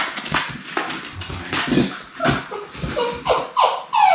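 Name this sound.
puppy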